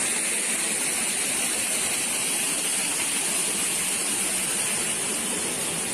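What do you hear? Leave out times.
Small forest waterfall pouring onto rocks.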